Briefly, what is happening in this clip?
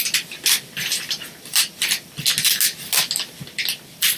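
Origami paper rustling and crinkling as it is folded and creased by hand, in a run of faint, irregular crackles.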